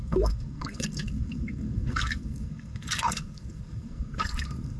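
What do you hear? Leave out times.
Small water plops and drips around a boat, about seven of them at irregular intervals, over a low steady rumble.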